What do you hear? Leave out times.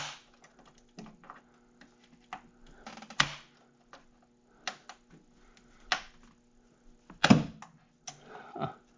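Scattered clicks and knocks of hand work under a car's hood, with tools and plastic and metal engine parts being handled while hoses and clamps are worked loose from an intake manifold.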